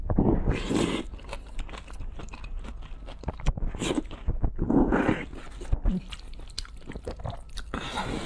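Close-miked slurping of wide noodles in thick black bean sauce, with wet, sticky chewing and mouth clicks between slurps. There are several slurps, the longest, hissing one near the end.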